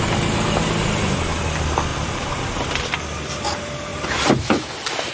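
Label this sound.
car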